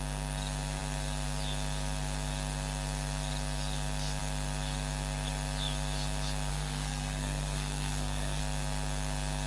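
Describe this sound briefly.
Steady electrical mains hum: a stack of unchanging low tones that does not vary. A few faint, short high chirps are scattered through it.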